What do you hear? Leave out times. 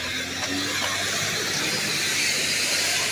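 Recycling truck's engine pulling away.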